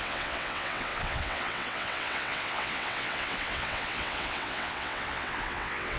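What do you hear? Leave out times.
Shallow mountain brook, the Șipoaia, rushing and splashing over stones in a steady flow that eases a little as the camera moves along the bank.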